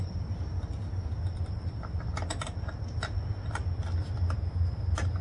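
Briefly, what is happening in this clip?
Scattered small metallic clicks and ticks of a wrench working the throttle cable's lower locknut at the carburettors, irregular.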